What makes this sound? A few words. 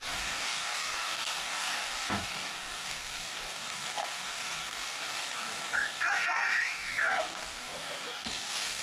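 frying food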